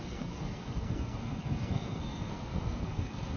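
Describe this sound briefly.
Street traffic heard from a moving vehicle: a steady low road rumble.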